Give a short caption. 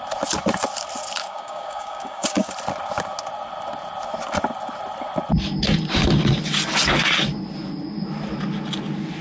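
Scissors snipping around stickers on a plastic decal sheet, with the sheet crinkling as it is handled: an irregular scatter of short snips and rustles.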